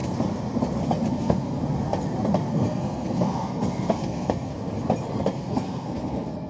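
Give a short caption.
Narrow-gauge Kangra Valley Railway passenger coaches rolling past close by: a steady rumble with a regular clickety-clack of wheels over rail joints.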